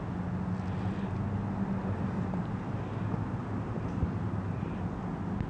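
Outdoor background noise with a low steady hum of distant road traffic, and one sharp click near the end.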